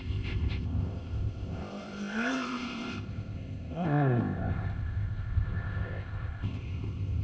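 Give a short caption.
Sport motorcycle engines revving up and dropping back again and again while the bikes are ridden in stunts such as stoppies and wheelies. The rev sweeps come at irregular intervals.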